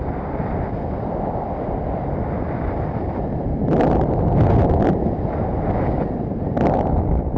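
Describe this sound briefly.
Wind rushing over the microphone of a camera on a moving underbone moped, a dense low rumble with engine and road noise underneath.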